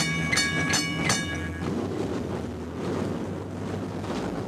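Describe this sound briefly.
Vintage electric trolley car running along the track with a low rumble.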